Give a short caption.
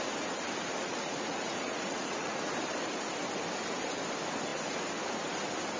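Shallow, rocky river rushing steadily over stones: an even, unbroken sound of flowing water.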